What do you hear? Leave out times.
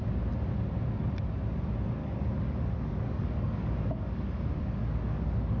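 Steady, loud machine hum with a low drone that holds level throughout, with a few faint clicks of a screwdriver on terminal screws.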